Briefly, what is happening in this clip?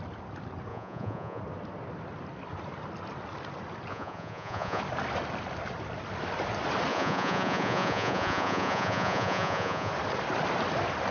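Sea surf washing on a sandy beach, swelling and fading in several slow surges.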